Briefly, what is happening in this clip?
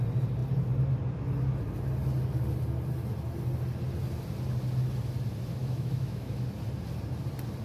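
A steady low hum throughout.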